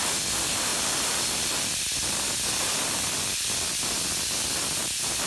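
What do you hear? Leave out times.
Steam locomotive hissing loudly as it vents steam low at its front end. The hiss is steady.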